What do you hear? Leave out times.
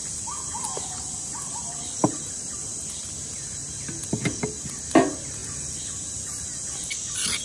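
A steady high chirring of insects, with a few short bird chirps, under scattered sharp knocks of kitchen utensils against hard surfaces.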